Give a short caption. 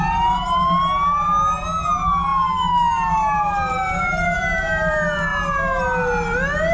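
Several emergency-vehicle sirens of fire-brigade vehicles wailing at once, their rising and falling sweeps overlapping out of step.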